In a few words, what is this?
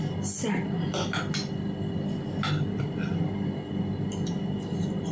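cutlery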